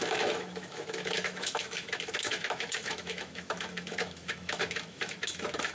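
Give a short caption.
Irregular hard clicks, taps and scraping of live mud crab shells being handled and worked with a red-handled tool over a plastic basin in a sink.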